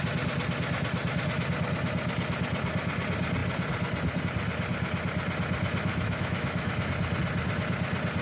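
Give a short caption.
Engine of a motorized outrigger boat (pumpboat) running steadily under way, with a fast, even chugging pulse.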